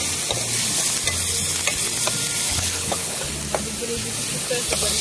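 Onion-tomato gravy sizzling in a metal kadai while a steel ladle stirs it, the ladle scraping and tapping against the pan several times.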